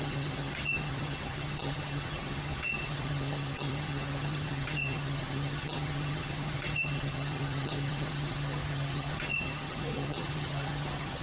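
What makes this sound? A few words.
electronic counter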